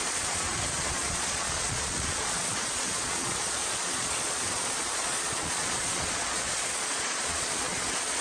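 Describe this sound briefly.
Waterfall cascading and splashing down stepped rock ledges, a steady rush of falling water.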